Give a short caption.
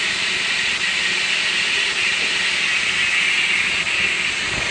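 Small stovetop pressure cooker hissing steadily as steam escapes through its pressure valve: the cooker has come up to the boil and is at pressure.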